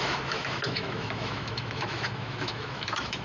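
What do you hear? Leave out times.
Screwdriver scraping and picking caked, dried dirt off a car's steering rack housing: irregular sharp scratches and ticks of the tip against grit and metal.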